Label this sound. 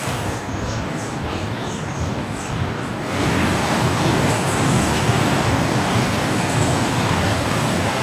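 waterfall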